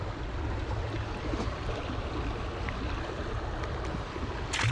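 Steady rush of flowing water, with a brief sharp sound near the end.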